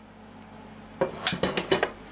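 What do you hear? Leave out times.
MIG welder arc welding steel in two runs, each starting and stopping abruptly with a steady hiss.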